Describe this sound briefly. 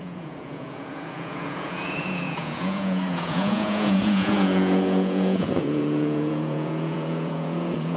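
Mitsubishi Lancer Evolution's turbocharged four-cylinder engine at full throttle, driven hard through the gears. The pitch repeatedly climbs and drops at each gear change as the car passes.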